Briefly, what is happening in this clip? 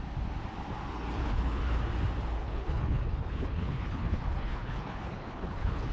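Wind buffeting the microphone as a gusty low rumble.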